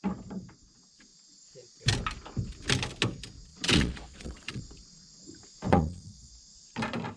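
A run of irregular knocks and thumps, loudest around two to four seconds in and again near six seconds, over a steady high chorus of insects.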